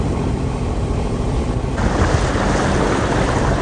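A sailing yacht's engine running steadily while motoring, a low hum under the rush of water and wind. About halfway the hiss of wind and water grows louder.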